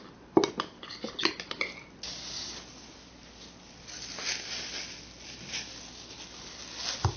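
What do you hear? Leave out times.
Metal spoon stirring a thick creamy paste with dried rosemary in a glass bowl.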